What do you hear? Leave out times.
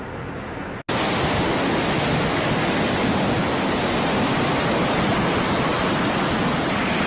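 Muddy floodwater rushing in a steady, dense rush of water.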